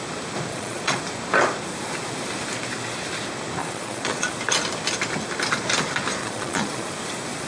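A plastic GorillaPod-style flexible tripod and other small camera accessories being handled and set into a foam-lined hard plastic case. There are two sharp knocks about a second and one and a half seconds in, then a run of lighter clicks and rattles between about four and seven seconds.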